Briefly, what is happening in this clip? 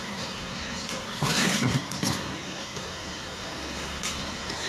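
Sharp clicks and knocks from a car window regulator's steel cable and its sheath being handled and set down on the bench.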